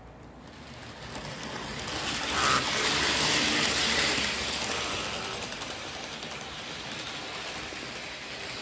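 H0-scale model AVE 103 high-speed train running on sectional track, its motor and wheels making a rushing hum that swells as it passes close by, loudest about two and a half to four and a half seconds in, then settles to a steadier, quieter running noise as it moves off along the far track.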